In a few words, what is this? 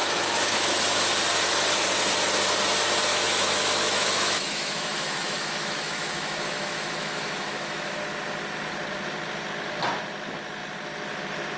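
sawmill engine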